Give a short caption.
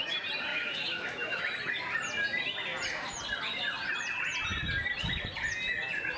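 Caged white-rumped shamas (murai batu) singing together in a dense, continuous chorus of overlapping whistles, chirps and rapid trills.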